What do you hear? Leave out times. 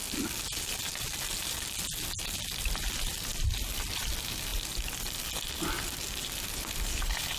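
Pieces of fish frying in bubbling oil in a skillet: a steady sizzle, with scattered small clicks and pops.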